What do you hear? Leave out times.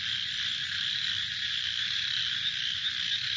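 Dense chorus of many frogs calling together, a continuous massed din.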